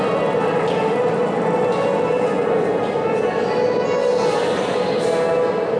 대한민국 서울특별시 양재동 시민의숲.양재꽃시장 - Yangjae Citizens Forest Station
Yangjae Citizens Forest Station, Subway Shinbundang line
양재시민의숲역 신분당선
서초구, 서울, 대한민국